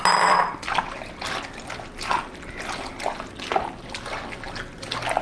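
Hand mixing raw chicken, onions and tomatoes with thin coconut milk in an aluminium pressure cooker: short, irregular wet squelches and sloshes. A clink and a brief splash come near the start.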